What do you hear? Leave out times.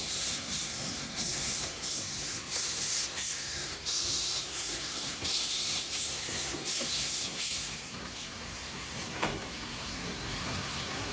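The narrow-gauge steam locomotive kkStB U 298.102 hissing steam.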